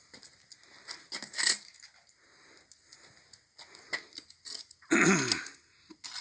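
Light scattered taps and scuffs of shoes walking on a concrete floor. About four and a half seconds in comes a short voiced sound that falls in pitch.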